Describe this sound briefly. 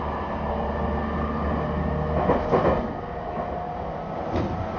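JR East E217 series EMU motor car with a Mitsubishi IGBT inverter, running between stations and heard from inside the car.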